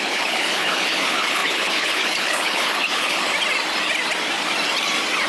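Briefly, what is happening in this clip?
Busy food-court crowd noise: a steady din of many people.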